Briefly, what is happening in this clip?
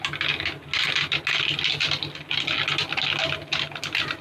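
Ice cubes and a plastic straw clinking against a tall drinking glass as an iced lemon soda is stirred: a run of quick, irregular clicks that starts a moment in.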